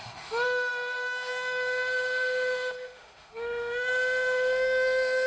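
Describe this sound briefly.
Steam locomotive whistle on a small H.K. Porter engine, blowing a series of long blasts. Three come close together.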